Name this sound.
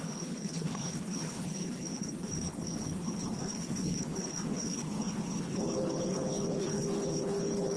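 cricket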